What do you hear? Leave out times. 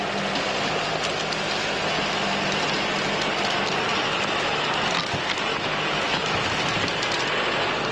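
John Deere 5090E tractor's four-cylinder diesel engine running under load as its front loader bucket pushes into a pile of dead tree wood, with scattered cracks and knocks from the wood.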